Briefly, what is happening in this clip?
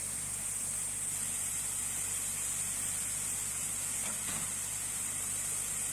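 Water rushing and splashing through a breach in a beaver dam, a steady hiss, over the steady low hum of a small crawler excavator's diesel engine running. A few light knocks stand out now and then.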